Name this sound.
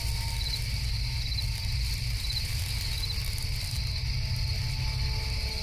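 cricket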